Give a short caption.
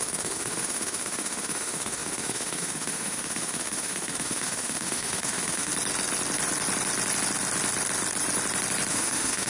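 Eachine EM1 opposed-piston four-stroke mini engine running steadily at a low speed with a fast, even rhythm.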